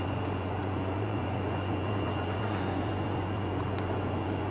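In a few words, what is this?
electrical hum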